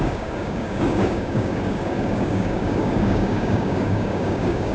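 Onboard running noise of an Osaka Municipal Subway 66 series train: a steady rumble of wheels on rail, with clacking over rail joints.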